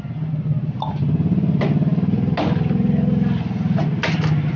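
Motor vehicle engine running and getting louder, with a few short sharp sounds over it.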